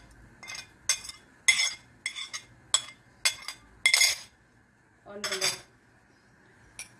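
Steel spoon clinking and scraping against a plate, about eight sharp clinks at roughly two a second as paste is knocked off into the pot. A longer, lower knock follows about five and a half seconds in, then a single small click near the end.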